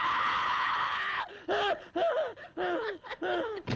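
A man's long, wavering scream for about a second and a half, followed by a woman's repeated high-pitched laughter, with a sharp smack near the end.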